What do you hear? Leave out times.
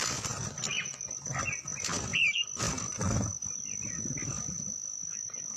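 Red-whiskered bulbuls bathing in a shallow rock pool, splashing water and fluttering their wings in a run of quick, irregular splashes.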